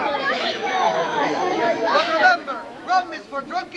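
Many voices talking and calling out over one another at once, with no single clear speaker. After about two and a half seconds the babble thins to a few separate short calls.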